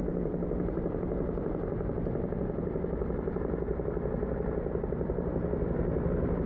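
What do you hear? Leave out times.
Bell AH-1S Cobra attack helicopter running, its two-blade main rotor beating steadily and rapidly over the turbine.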